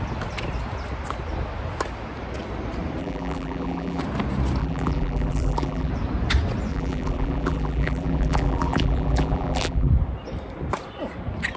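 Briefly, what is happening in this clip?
Tennis rally on an outdoor hard court.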